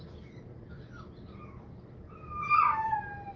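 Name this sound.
animal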